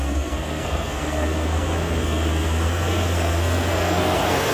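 Mitsubishi Canter HDX light truck's diesel engine labouring under heavy load up a steep, loose-gravel climb: a steady low drone that gets a little louder as the truck comes close alongside near the end.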